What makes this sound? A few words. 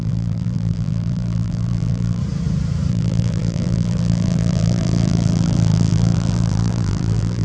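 vehicle engine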